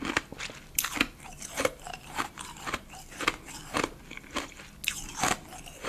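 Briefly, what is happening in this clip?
Close-miked biting and chewing of white, powdery-looking ice in the mouth.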